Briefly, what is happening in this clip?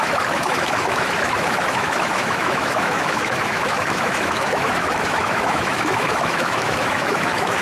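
Water pouring from a sheet-waterfall spout into a koi pond, a steady splashing rush.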